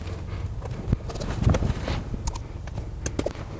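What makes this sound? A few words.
tool handling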